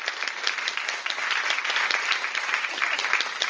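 A small audience applauding, many overlapping hand claps.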